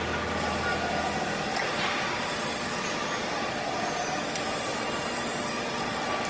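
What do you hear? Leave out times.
Hydraulic split-frame pipe cutting and bevelling machine running steadily, its rotating ring carrying tool bits that cut into a steel pipe.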